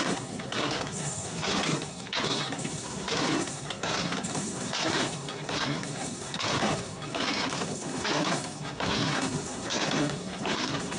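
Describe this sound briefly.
Automatic wire-bending machine forming tea-strainer wire, running in a steady cycle.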